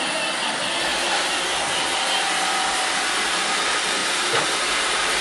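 iRobot Roomba 565 robot vacuum cleaner running, its vacuum motor giving a steady, even whir.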